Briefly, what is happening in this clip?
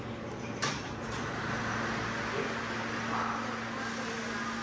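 Interior noise of an L train subway car: a steady hum and rushing noise from the car's running gear and ventilation.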